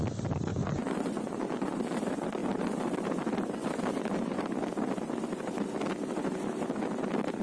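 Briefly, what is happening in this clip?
Onboard a speedboat at full speed: wind buffeting the microphone over the rush of the hull and wake and the motor.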